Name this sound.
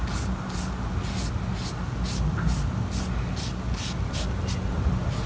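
paintbrush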